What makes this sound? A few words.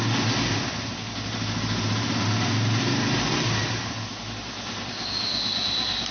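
motorcycle engine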